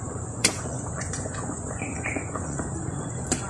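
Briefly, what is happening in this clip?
Steady high-pitched drone of insects.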